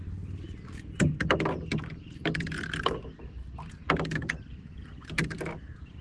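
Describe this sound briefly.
Half a dozen irregular knocks and thumps against the hollow hull of a small fiberglass boat as rope and gear are handled aboard while the anchor is brought in.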